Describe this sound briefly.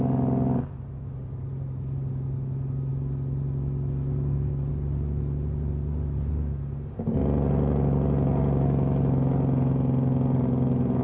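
Western Star truck's diesel engine heard from inside the cab, running loud under load in three long spells.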